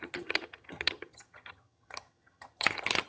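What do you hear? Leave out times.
Screwdriver turning the cover screws into an air compressor pressure switch by hand: rapid, dense clicking and scraping of metal and plastic.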